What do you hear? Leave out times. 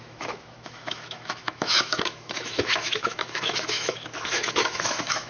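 Hands handling a small cardboard box.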